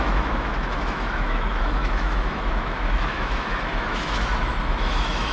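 Outdoor town ambience: a steady rumble of distant traffic under wind gusting on the microphone.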